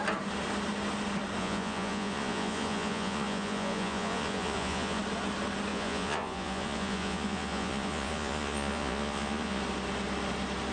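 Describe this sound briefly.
Hyundai 210 crawler excavator's diesel engine running steadily under load while the bucket digs soil.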